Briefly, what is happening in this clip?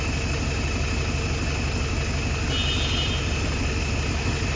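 A vehicle engine idling with a steady low rumble.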